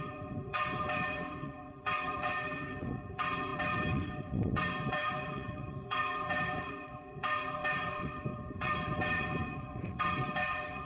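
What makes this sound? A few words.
church bell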